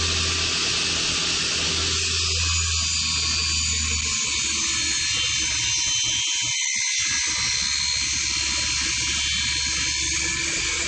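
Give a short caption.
Table saw running steadily as a plywood panel is pushed through the blade on a crosscut sled: a constant low hum with a hiss on top.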